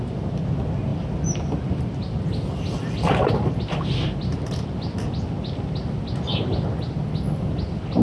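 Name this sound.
bird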